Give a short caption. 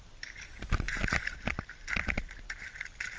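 Cold lake water sloshing and splashing around a person wading in, with sharp knocks and rubbing from handling the action camera.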